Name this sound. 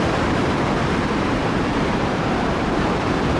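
ocean waves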